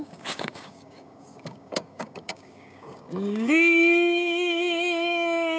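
A woman singing a gospel hymn unaccompanied. The end of a held note comes first, then a pause with a breath and a few small clicks, and from about three seconds in she holds one long note with slight vibrato.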